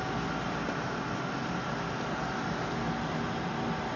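Steady background noise with a faint constant hum, even throughout, with no distinct events.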